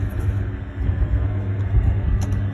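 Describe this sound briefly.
Paper tissue rustling and soft handling knocks as a plastic model figure is wiped down, over a steady low electrical hum.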